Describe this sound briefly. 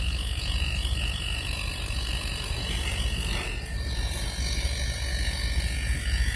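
Cut-open hermetic refrigerator compressor running on test with a steady low hum. Its valve is fitted upside down, which the technician identifies as the fault.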